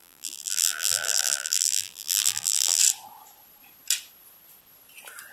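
Fingers picking through seed beads in a plastic compartment box, a faint rattling rustle in two spells of about a second each, followed by a single sharp click.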